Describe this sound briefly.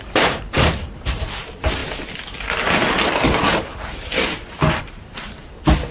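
Thin transparent plastic sheeting crinkling and rustling in short irregular bursts as hands spread it and smooth it flat over a large paper pattern sheet.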